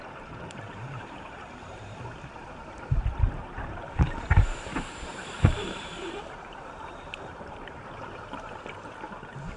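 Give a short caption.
Underwater ambience picked up by a diver's camera.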